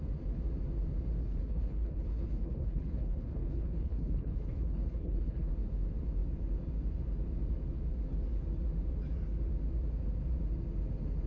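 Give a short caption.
Cabin rumble of an Airbus A320 taxiing: the engines at idle and the wheels rolling on the taxiway make a steady low drone with faint steady hums over it.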